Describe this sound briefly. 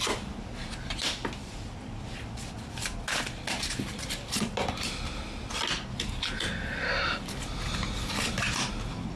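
Tarot cards being shuffled by hand and laid down one at a time: quiet, irregular flicks and taps of the cards.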